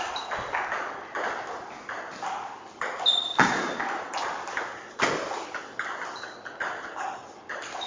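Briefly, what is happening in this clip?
Table tennis ball struck back and forth by paddles and bouncing on the table through several rallies: a quick, uneven run of sharp clicks, some with a short ringing ping.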